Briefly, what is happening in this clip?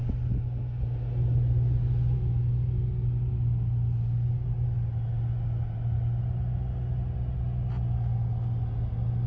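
Steady low rumble inside a Rolls-Royce Wraith Black Badge's cabin.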